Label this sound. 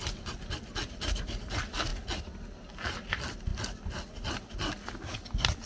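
tap water, knife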